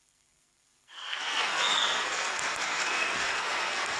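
Audience in a large hall applauding, the clapping starting suddenly about a second in and then keeping up steadily.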